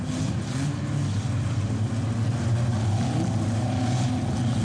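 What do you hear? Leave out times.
Several old stock cars' engines revving hard together on a dirt track, pitch rising and falling as they accelerate and collide, loud and continuous.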